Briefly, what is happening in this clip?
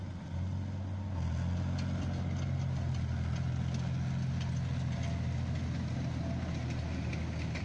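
BMP-1 infantry fighting vehicle's UTD-20 V6 diesel engine running as the vehicle drives across muddy ground. The engine note shifts in pitch and grows louder as the vehicle comes closer.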